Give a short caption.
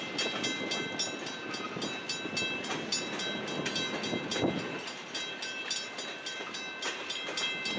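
Freight train of empty centerbeam flatcars and boxcars rolling past: a steady rumble and rattle of wheels and car bodies, with occasional louder clanks over the rail joints. The grade crossing's warning bell rings steadily over it.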